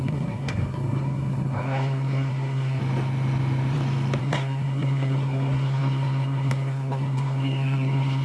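A small scooter engine idling with a steady, even hum, with a few short clicks over it.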